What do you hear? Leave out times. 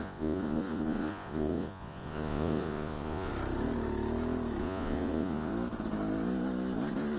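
ATV engine revving up and down again and again as it climbs over rocks, with clattering knocks from the machine.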